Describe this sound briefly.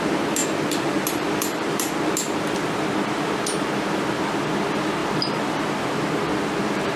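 Hand hammer striking a red-hot steel bar on a blacksmith's anvil.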